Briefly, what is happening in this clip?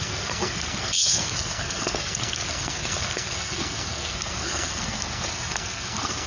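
Steady outdoor hiss like light rain, dotted with faint scattered ticks.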